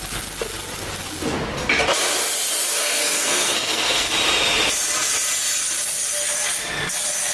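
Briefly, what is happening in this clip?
Arc welding.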